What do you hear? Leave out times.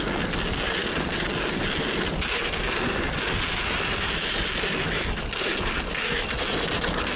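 Wind rushing over an action camera's microphone while a mountain bike rolls fast down a dirt trail, its tyres rumbling on the dirt, with several short clunks and rattles from the bike over bumps.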